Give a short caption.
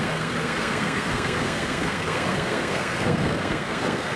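Cars driving through shallow flood water on a road, their tyres throwing up spray in a steady rushing splash, with engines running underneath.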